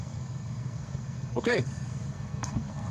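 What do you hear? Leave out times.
Steady low hum of an idling vehicle engine.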